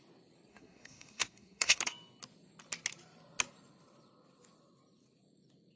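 Rifle shot about one and a half seconds in: a sharp click, then a tight cluster of cracks, the loudest sound, followed by a few lighter sharp clicks over the next two seconds.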